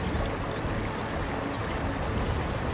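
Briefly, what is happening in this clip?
Waterfall and whitewater rapids rushing over rock ledges, a steady loud rush of water.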